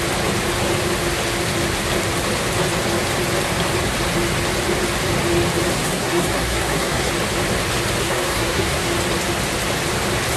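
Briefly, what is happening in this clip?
Steady thunderstorm rain falling, an even hiss with no thunder in it, over a steady low hum.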